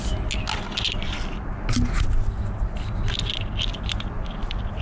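Scattered light clicks, taps and scrapes of a small motorcycle GPS mount part being handled, with one louder knock about two seconds in.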